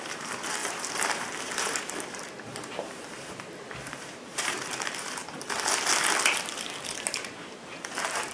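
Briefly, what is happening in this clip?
Clear plastic wrapping and a cloth scope wrap crinkling and rustling as the scope is unwrapped by hand.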